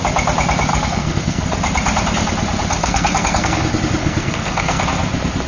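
The diesel engine of a mobile circular-sawmill rig, running steadily with an even, rapid beat as the rig drives, while rain hisses down.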